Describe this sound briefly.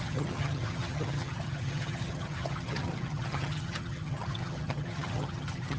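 A steady low drone with a faint wash of small waves lapping at the shoreline.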